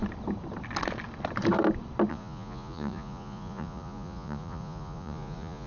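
A handful of sharp knocks and rustles in the first two and a half seconds as a bass is handled and weighed on a handheld scale in a kayak, then only quiet background with a faint low hum.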